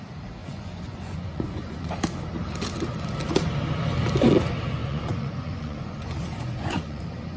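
A hand handling a taped cardboard parcel: a few light taps and scrapes of fingers on the box and its shipping label, loudest about four seconds in, over a steady low hum.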